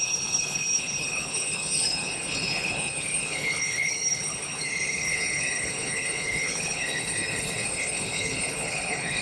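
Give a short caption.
Intermodal freight train of pocket wagons loaded with semi-trailers rolling slowly past, its wheels squealing in a chorus of high-pitched tones.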